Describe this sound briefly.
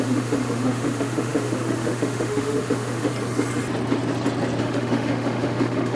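Washing machine running with a steady low hum.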